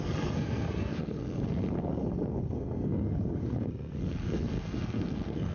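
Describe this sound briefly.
Paramotor engine and propeller droning overhead.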